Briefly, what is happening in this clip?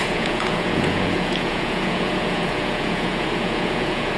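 Steady faint room hiss with a few soft, sparse clicks of small pump parts being handled and picked out of a piston pump head by hand.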